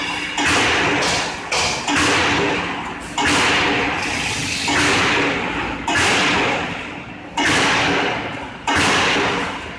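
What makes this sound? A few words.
punching machine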